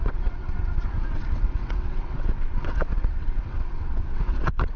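Wind buffeting the microphone of a camera on an inflatable tube being towed fast across the water, a loud, steady low rumble, with a few sharp knocks as the tube bounces, the loudest just before the end.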